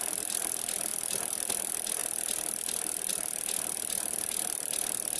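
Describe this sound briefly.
Bicycle freewheel ticking steadily as the bike coasts, over a steady high hiss.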